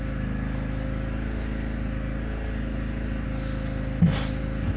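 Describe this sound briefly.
Steady low hum of room tone with a faint constant tone.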